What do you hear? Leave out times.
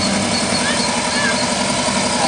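Engine of a KLV 12 motor rail trolley idling steadily.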